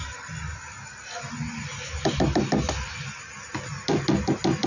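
White plastic spoon knocking against the side of a plastic tub of liquid gold-precipitation solution. There is a quick run of about five taps about two seconds in, then a second rapid run of about eight taps starting about four seconds in.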